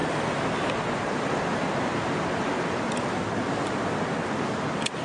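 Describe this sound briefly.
Steady roar of city street and traffic noise.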